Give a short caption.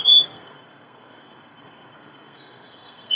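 Male large niltava (Niltava grandis) singing.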